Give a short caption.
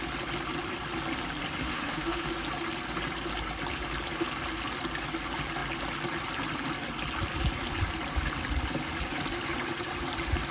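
Steady sound of running water.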